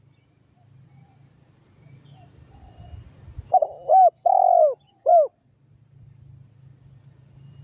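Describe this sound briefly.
Spotted dove cooing.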